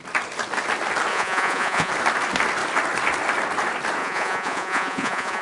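Audience applauding, a dense patter of many hands clapping that begins right after a speech ends and thins slightly near the end.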